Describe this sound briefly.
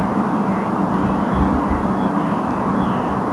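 Steady background noise with a constant low hum, and faint, brief high chirps now and then.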